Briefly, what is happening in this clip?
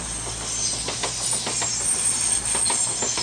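Class 220 Voyager diesel-electric multiple unit passing close by: a steady low diesel drone, with many sharp clicks of wheels over rail joints and a high-pitched wheel squeal.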